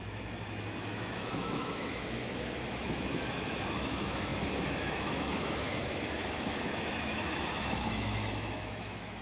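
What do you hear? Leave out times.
Alstom Coradia LINT diesel multiple unit passing close by.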